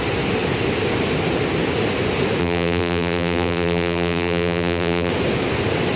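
Floodwater from a burst dam rushing past as a fast torrent: a steady, unbroken rush of water.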